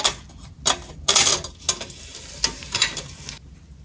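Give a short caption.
Sharp metallic clicks as the brass lantern's door and a lighter are handled.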